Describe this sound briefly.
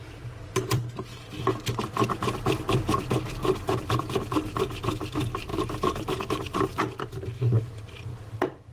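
Plastic knocking and clattering as a washing machine's pulsator is slid down into the tub.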